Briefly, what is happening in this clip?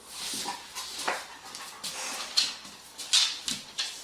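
Dogs close by.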